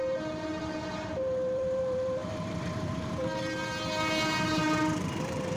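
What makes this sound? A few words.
train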